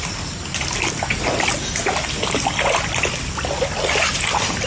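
Footsteps through waterlogged, muddy ground strewn with stones: a run of irregular small splashes and crunches, beginning about a second in.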